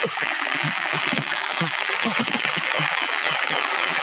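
Steady rushing hiss of water, with a wounded man's short, low grunts and heavy breathing over it.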